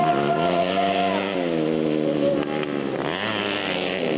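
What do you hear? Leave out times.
Motorcycle engines on a grasstrack dirt circuit, revving, their pitch rising and falling several times as the bikes accelerate and back off.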